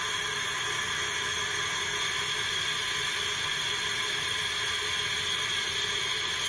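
Compressed air rushing out of the EF63 electric locomotive's brake valve exhaust as the driver's brake handle is worked during the pre-departure brake check: a loud, steady hiss that cuts off suddenly about six and a half seconds in.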